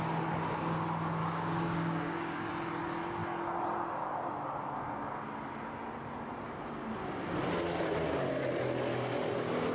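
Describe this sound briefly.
Several cars driving fast along a race track, their engine notes overlapping at different pitches.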